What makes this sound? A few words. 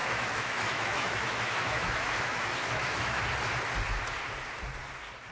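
applause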